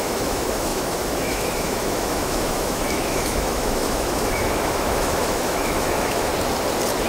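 Soft, even wash of a calm sea and wind. A bird's faint short high call repeats about every one and a half seconds.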